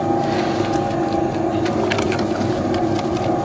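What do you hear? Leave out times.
Professional dough mixer running steadily, its motor humming at an even pitch as it kneads a soft, high-hydration pizza dough.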